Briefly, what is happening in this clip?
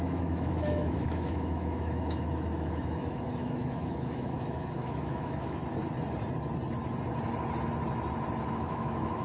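Engine drone and tyre and road noise heard from inside a moving vehicle's cab, running steadily at cruising speed on the highway.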